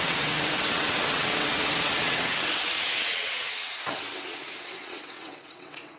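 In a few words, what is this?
angle grinder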